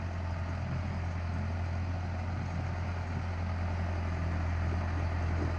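1960s tractor-backhoe's engine running steadily as the machine levels spread rock, getting slightly louder as it comes nearer.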